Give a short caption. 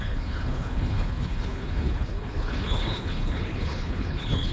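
Outdoor street ambience on a walk: a steady low rumble throughout.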